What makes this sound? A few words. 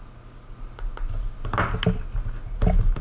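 jewelry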